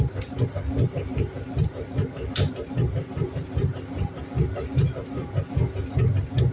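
Washing machine running: a steady motor hum under rapid low pulses, about three or four a second, with light ticks and one sharp click about two seconds in.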